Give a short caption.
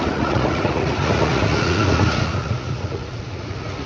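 Berlin U-Bahn train passing close by on open track, wheels running on the rails with a steady whine.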